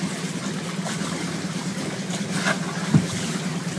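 A small boat's engine runs with a steady low hum as the boat moves along, with a single sharp knock about three seconds in.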